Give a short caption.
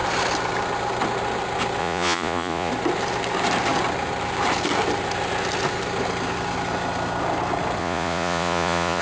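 Vehicle engine running steadily at idle.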